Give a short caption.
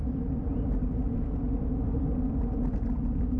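Wind rushing over a bicycle-mounted camera's microphone, with tyre rumble on asphalt and a steady low hum, while the bike is ridden along a road.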